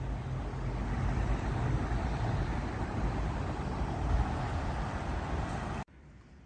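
Road traffic: a motor vehicle's engine and tyre noise with a low hum, growing louder over several seconds, then cutting off abruptly near the end.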